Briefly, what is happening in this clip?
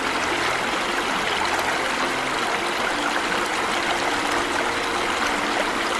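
Water falling and splashing over a small waterfall into a pool, a steady even rush.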